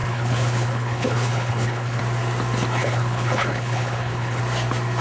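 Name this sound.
cat paws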